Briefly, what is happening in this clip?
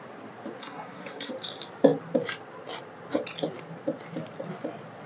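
Close-up eating sounds from people eating rice and curry by hand: chewing, wet mouth smacks and soft clicks.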